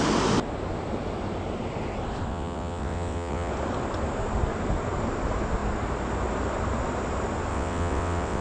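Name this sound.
creek water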